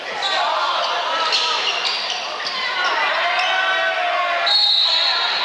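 Basketball game in a gymnasium: the ball bouncing and sneakers squeaking on the hardwood court over crowd chatter from the stands. A short, high, steady whistle sounds about four and a half seconds in.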